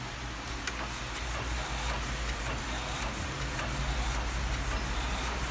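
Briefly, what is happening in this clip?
Epson L1300 inkjet printer running a print job.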